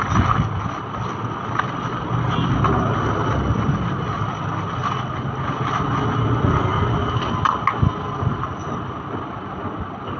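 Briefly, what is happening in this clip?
Handling noise from unpacking ride-on toy car parts: plastic wrapping crinkling and rustling.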